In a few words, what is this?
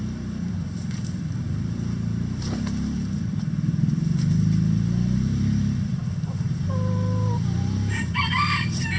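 rooster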